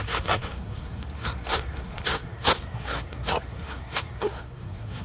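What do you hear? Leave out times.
Curved pruning saw cutting through the husk of a green coconut.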